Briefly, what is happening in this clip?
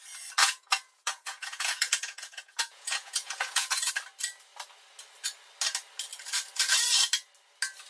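A cordless drill with a step bit cutting through a steel diamond-plate truck bed floor.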